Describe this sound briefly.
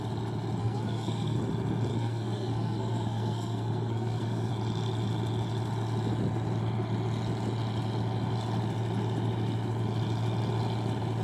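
New Holland 1545 combine harvester running steadily while harvesting rice, its engine a steady low hum under the clatter of the header and threshing works.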